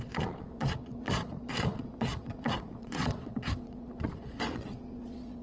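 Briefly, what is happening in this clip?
A kitchen knife chopping vegetables on a cutting board.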